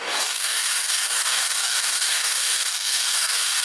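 Loose LEGO bricks rattling steadily in a stack of 3D-printed plastic sorting trays as it is shaken to sift the smaller pieces down through the layers. The rattle starts a moment in.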